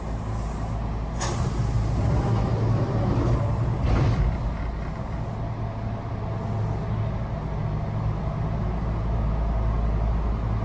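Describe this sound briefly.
Kintetsu 1620-series electric train running, heard from inside the car: a steady low rumble of wheels and motors, broken by sharp clacks over rail joints and points a few times.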